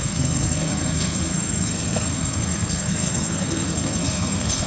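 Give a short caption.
Steady outdoor ambience: an unbroken high-pitched insect drone, as of cicadas, over a low, even rumbling noise.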